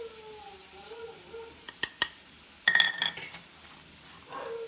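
Metal spoon stirring fried sweet corn in a bowl, with sharp clinks of the spoon against the bowl about two and three seconds in.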